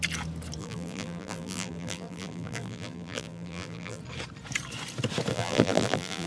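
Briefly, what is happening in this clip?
Close-up chewing and mouth sounds of a person eating noodles, with many small wet clicks.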